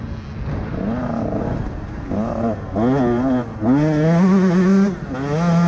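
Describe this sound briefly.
Motocross bike engine running hard under the rider, its pitch rising and falling again and again as the throttle is worked and gears are changed through jumps and turns.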